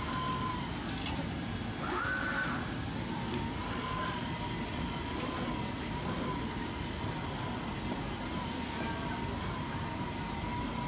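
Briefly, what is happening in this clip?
FK Universal 8 automatic fabric cutter running.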